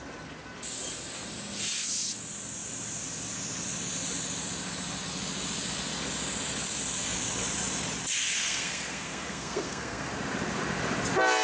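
Norfolk Southern GE wide-cab diesel locomotives approach with their engines running under a steady hiss. Near the end the lead unit's air horn sounds one loud chord.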